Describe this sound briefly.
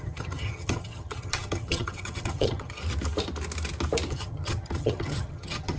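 Screwdriver turning the worm screw of a hose clamp, tightening the dishwasher drain hose onto the garbage disposal's inlet: faint, irregular small clicks and scraping.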